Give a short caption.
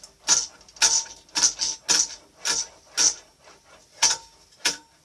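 Small English wheel rolling dents out of a painted sheet-metal panel that is pushed back and forth between the wheels.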